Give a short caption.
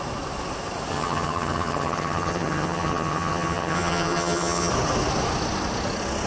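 Sodi rental go-kart engine heard from an onboard camera at racing speed, mixed with wind rushing over the microphone.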